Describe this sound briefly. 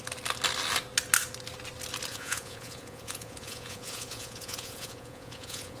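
Small plastic parts bag crinkling and rustling in the hands as pin headers and sockets are taken out of it.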